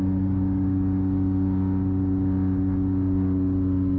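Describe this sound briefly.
Stage 3 tuned Volkswagen up! three-cylinder turbo engine and exhaust heard from inside the cabin, pulling at highway speed.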